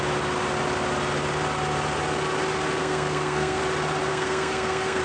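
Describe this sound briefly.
Farm tractors' diesel engines running steadily under load while driving through mud, in a run of separate clips.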